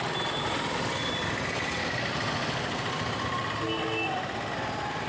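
Steady street traffic noise from passing motorbikes and auto-rickshaws, with short horn beeps now and then, one lower two-tone horn about three and a half seconds in.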